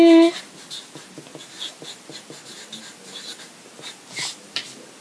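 A brief held vocal sound at the very start, then the soft scratching of a Sharpie felt-tip marker writing on paper in short strokes.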